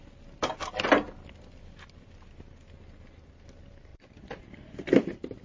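Metal clinks and knocks as a tin can is lifted out of a small fire with pliers and set down on a metal tray: two knocks about half a second in and another, louder one near the end.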